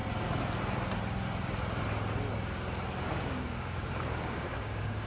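A boat engine idling steadily with a low hum, over the rushing noise of water being splashed.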